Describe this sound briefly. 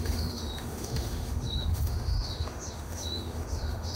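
Songbirds chirping and trilling in a quick, continuous run of short high phrases, over a faint low rumble.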